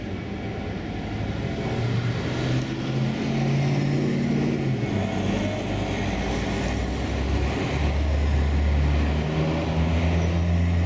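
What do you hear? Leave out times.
Classic cars driving slowly past, their engines running and pulling away with the pitch stepping up and down.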